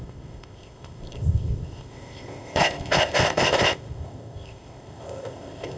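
Silverback PP19 Bizon airsoft electric gun (AEG) firing five quick shots in about a second, roughly two and a half seconds in.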